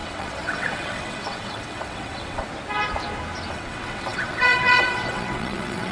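Vehicle horn honking: a short, quieter honk about two and a half seconds in, then two louder short honks about four and a half seconds in. Afterwards a low hum rises steadily in pitch.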